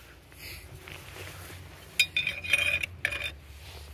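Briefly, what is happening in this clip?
Steel wrench socket and breaker bar clinking against a large plug bolt on a Caterpillar 983B track loader as it is fitted on.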